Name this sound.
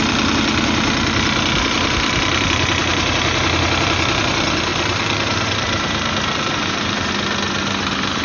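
car engine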